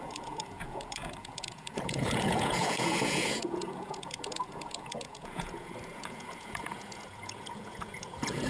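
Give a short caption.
A scuba diver breathing through a regulator underwater.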